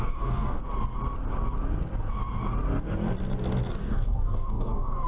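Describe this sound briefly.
Subaru WRX's turbocharged flat-four engine running hard, heard from inside the cabin, its revs rising and falling a few times while the tyres squeal on and off as the car slides sideways in a drift.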